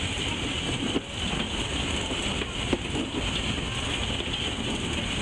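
Steam locomotive under way, heard from inside its cab: a loud, steady rush of running noise with a couple of sharp clicks.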